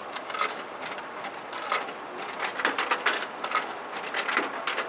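Coins being fed into a Japanese drink vending machine's coin slot, clinking and clattering through the coin mechanism. The clinks come irregularly from about half a second in, more thickly in the second half.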